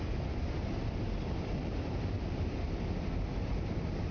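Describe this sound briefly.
Steady, loud rush of the flooded Bagmati river's fast, turbulent water.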